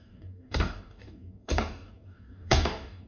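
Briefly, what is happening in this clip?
An LED retrofit recessed-light trim and its metal spring clips being handled and pushed up into a ceiling can, with scattered small clicks.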